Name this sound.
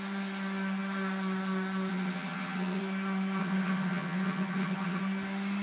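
sander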